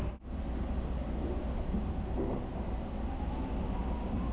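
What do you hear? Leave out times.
Running noise of the Sunrise Express sleeper train heard from inside the cabin: a steady low rumble.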